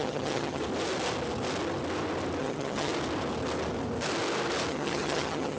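512 cubic inch stroker big block Mopar V8 running on an engine run stand with no exhaust system, loud and steady with a ragged, uneven beat. It cannot yet idle on its own: the timing is not set and it runs on a temporary carburetor too small for the engine.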